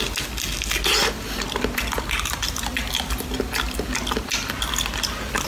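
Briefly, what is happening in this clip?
A person chewing and biting a piece of raw fish with the skin on, close to the microphone: a string of short, wet mouth clicks and smacks.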